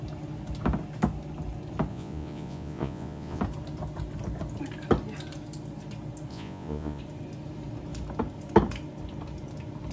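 Stone molcajete and pestle grinding wet salsa: irregular knocks and scrapes of stone on stone, roughly one a second, the loudest a little under nine seconds in.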